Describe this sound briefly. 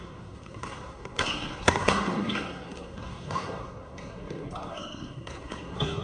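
Badminton play in a large sports hall: sharp smacks of rackets hitting the shuttlecock.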